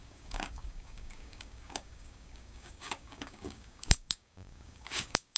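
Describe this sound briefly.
A dog nosing and pawing at a towel on its cushioned bed: soft fabric rustling and light jingling, broken by several sharp clicks spread through.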